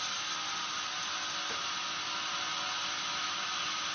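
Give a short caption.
Bandsaw blade cutting lengthwise through a pine beam on a sawmill carriage: a steady, hissing noise that steps louder and quieter several times.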